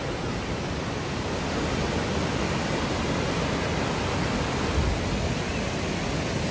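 Steady, even rushing of a waterfall.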